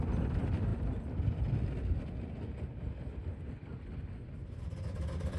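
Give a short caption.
Small live-steam locomotive and its riding cars running past on miniature-railway track, a steady rumble of the train in motion.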